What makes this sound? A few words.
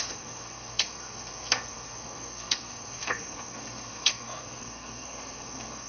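engine hoist work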